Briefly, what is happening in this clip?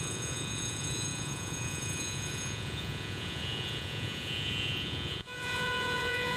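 Heavy motorbike and car traffic running steadily at a level crossing.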